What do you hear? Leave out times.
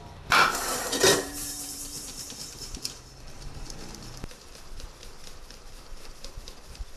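Paper and plastic flour bags crinkling as flour is poured and handled over a stainless steel mixing bowl.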